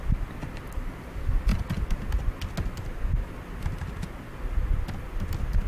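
Computer keyboard typing: irregular, quick key clicks as words are typed.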